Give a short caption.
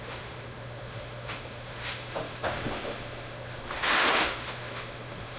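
Fabric of a wedding dress rustling and swishing as it is lifted and handled.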